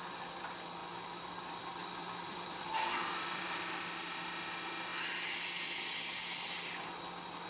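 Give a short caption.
Wood lathe running with a steady high whine as a small wooden spinning-top body turns in its chuck.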